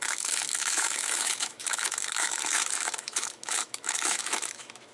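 Clear plastic shrink-wrap crinkling and crackling as it is torn and peeled off a pack of trading cards, in irregular bursts for about five seconds, then it stops.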